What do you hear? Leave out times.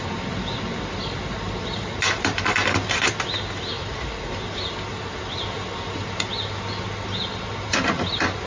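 Screws, a screwdriver and small metal parts being handled on a table saw's metal top: scattered clicks.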